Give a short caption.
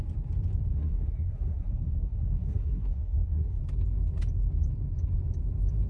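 Road noise inside a moving car's cabin.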